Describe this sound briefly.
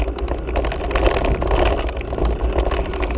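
Steady wind buffeting the microphone of a mountain bike's action camera, mixed with the rumble and small knocks of the bike rolling over a dry dirt trail.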